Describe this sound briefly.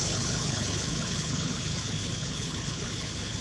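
A motor vehicle going by.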